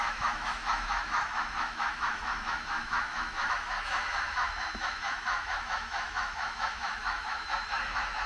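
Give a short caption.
HO-scale model train running along its track, a steady fine rattle and clatter of wheels and drive with a faint high whine.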